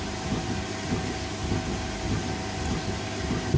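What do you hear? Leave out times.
Front-loading washing machine in its wash cycle: the drum turns with a steady motor hum and water sloshing, while the sandals in the load knock against the drum.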